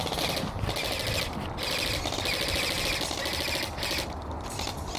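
Airsoft rifles firing full-auto in several rapid bursts, the longest lasting about two seconds, with a short burst near the end.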